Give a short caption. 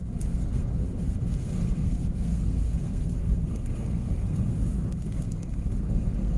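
Steady low rumble of a vehicle being driven, heard inside the cab: engine and tyre noise on a snow-covered road.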